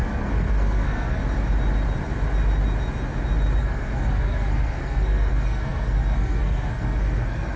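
High Speed Train (Class 43 power car) diesel charter train moving slowly towards the listener, a steady low rumble that rises and falls a little in loudness.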